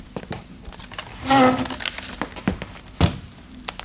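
Leather briefcase being handled: a few small clicks and knocks, with a sharp click about three seconds in. A short buzz comes about one and a half seconds in.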